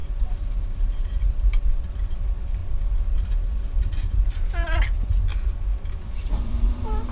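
A hand tool scraping and brushing in quick, irregular strokes along the steel VW Beetle front beam. Two short, wavering squeals come in, one about four and a half seconds in and a fainter one near the end.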